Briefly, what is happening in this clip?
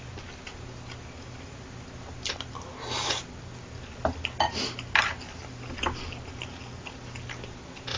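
A person chewing a mouthful of stir-fried gopchang with his mouth closed, with scattered light clicks of chopsticks on the pan and dishes and a few short wet mouth noises, over a faint low hum.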